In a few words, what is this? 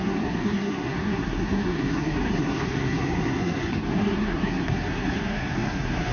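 diesel engine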